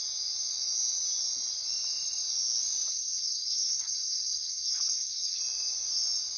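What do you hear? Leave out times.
Dense night-time chorus of tropical rainforest insects: a steady, shrill trilling.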